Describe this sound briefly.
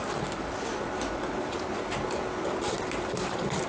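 A cardboard battery box being opened by hand: irregular crackles, knocks and rustles of cardboard, over a faint steady hum.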